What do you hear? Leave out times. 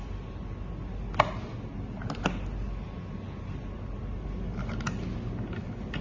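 Several sharp plastic clicks and taps as a USB plug and a small acrylic LED lamp are handled at a portable power station.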